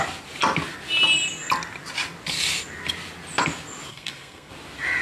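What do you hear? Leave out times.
Wooden rolling pin rolling out a round of dough on a board: irregular rubbing as the pin runs back and forth, with scattered light knocks and clicks as it and the hands tap the board.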